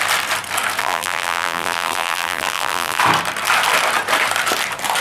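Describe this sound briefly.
Baking parchment crinkling and rustling as hands crumple it and press it into a round metal springform cake tin, in irregular handfuls with short pauses.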